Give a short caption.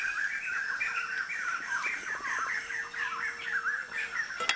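Cleaver chopping vegetables (tomato and carrot) on a wooden chopping block: scattered single chops.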